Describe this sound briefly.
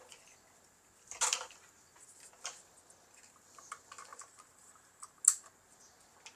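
Scattered small plastic clicks and taps, with a few louder knocks and some rustling, as the ink-tube bundle and clear plastic tube guide of an Epson L805 printer are handled and pressed into place on the printhead carriage. A faint steady high hiss lies underneath.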